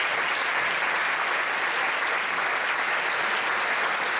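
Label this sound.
applause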